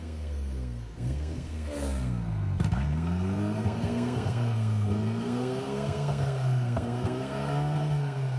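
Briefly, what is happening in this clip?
BMW 5 Series G30's 2.0-litre turbocharged four-cylinder revved repeatedly at a standstill through a freed-up exhaust, its resonator deleted and the exhaust valve open.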